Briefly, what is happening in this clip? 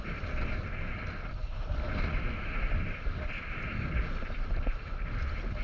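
Wind rumbling on the microphone of a camera riding on a stand-up paddleboard on open sea, with water splashing around the board.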